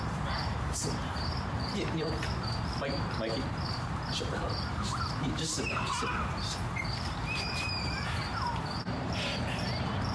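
Insects chirping steadily outdoors in an even pulse of about three high chirps a second, with faint voices and a few light knocks mixed in.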